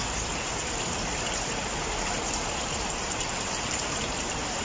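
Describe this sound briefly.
Steady outdoor ambient noise: an even hiss with a low rumble underneath and no distinct events.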